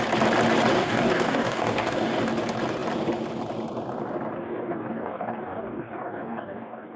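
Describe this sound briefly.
Soundtrack outro: a dense rain-like hiss over faint held low tones.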